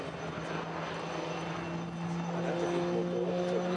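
Eurocopter X3 hybrid helicopter in flight overhead: its main rotor, two wing-mounted pusher propellers and turbine engines make a steady loud drone with a constant low hum. The drone grows somewhat louder about halfway through.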